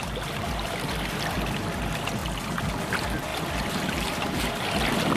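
Wind rumbling on the microphone over the steady wash of water along the side of a trolling boat.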